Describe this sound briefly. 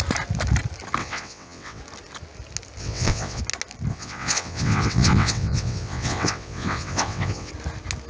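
Charcoal fire in a small portable grill crackling and popping under sausages, a scatter of sharp clicks.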